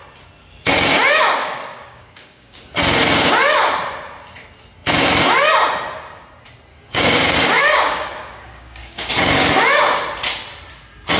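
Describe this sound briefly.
Pneumatic impact wrench loosening engine bolts one after another.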